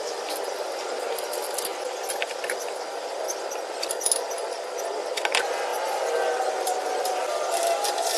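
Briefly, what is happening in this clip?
Light clicks, taps and small rattles of hands fitting the blade and wire guard onto a wall-mounted industrial fan, over faint steady background noise.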